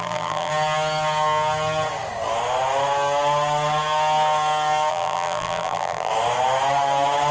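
Two-stroke chainsaw engine running at high revs, its pitch dipping sharply twice and climbing straight back.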